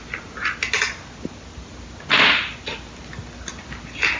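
Fishing lures being set down on a wooden surface: a handful of light taps and clicks, the loudest about two seconds in.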